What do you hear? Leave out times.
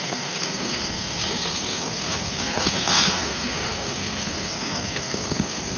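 Steady high-pitched drone of forest insects, with a few faint clicks now and then.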